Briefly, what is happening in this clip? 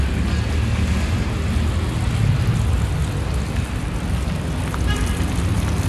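City street traffic.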